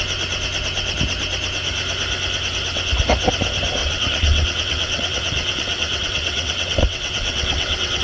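Helicopter running on the ground: a steady turbine whine over the low, pulsing beat of the turning rotor. A few dull thumps come around three to four and a half seconds in and again about seven seconds in.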